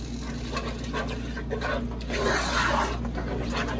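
A black spatula stirring a thick, creamy sour-cream and cream-of-mushroom mixture in a nonstick pot, scraping and rubbing against the pot's sides and bottom in repeated strokes.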